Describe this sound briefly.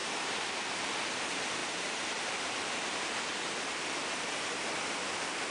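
The massive cascades of the Iguaçu Falls rushing as one steady, unbroken hiss of falling and churning water, with little bass.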